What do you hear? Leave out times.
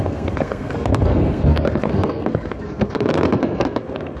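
Fireworks display: a dense run of aerial shells bursting, with rapid crackling and popping between the booms.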